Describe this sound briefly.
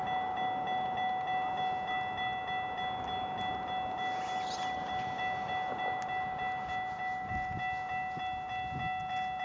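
Railway level-crossing warning bell ringing steadily in rapid, even strokes while a train runs past over the tracks.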